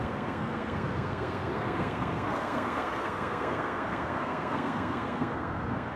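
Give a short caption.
Steady road traffic noise, cars passing on the road beside the river walkway.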